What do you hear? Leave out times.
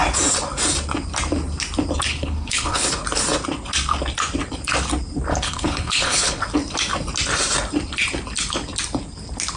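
Close-miked eating of chicken liver and gizzard with rice: a steady run of wet mouth smacks and chewing clicks.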